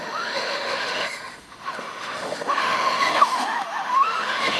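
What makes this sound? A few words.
RC car motor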